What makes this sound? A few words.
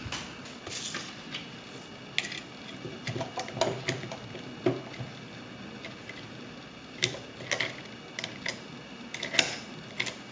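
lock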